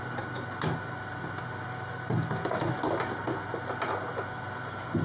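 Small sharp clicks and taps of a metal zipper foot being fitted onto a sewing machine's presser-foot holder: one click about a second in, a quick cluster in the middle, and a couple more near the end.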